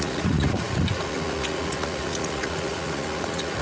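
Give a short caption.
Eating from a small plastic dessert cup with a metal spoon, with faint spoon clicks and mouth sounds over a steady low hum in the car.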